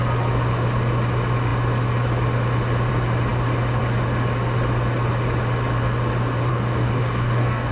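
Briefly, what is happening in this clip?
Steady low hum with a constant hiss behind it, unchanging throughout: background noise of the recording room and microphone.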